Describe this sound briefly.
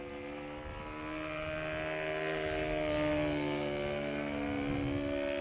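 Glow engine of a radio-controlled Extra 260 aerobatic plane, a YS 120 on a straight pipe, flying passes overhead.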